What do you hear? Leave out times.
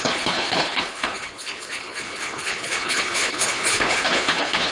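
A steady roar of shop machinery with scattered sharp metallic clanks.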